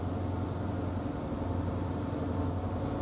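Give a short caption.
Diesel freight locomotives, led by blue BNSF 2042, approaching and passing close by, their engines running with a steady low rumble that peaks as they go past.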